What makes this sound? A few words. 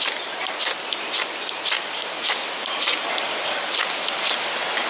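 ferro rod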